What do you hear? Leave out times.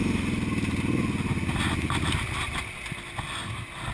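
Kawasaki KFX700 quad's V-twin engine running at a steady pace.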